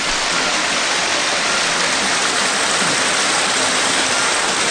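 Steady rush of creek water running over rocks in a gorge.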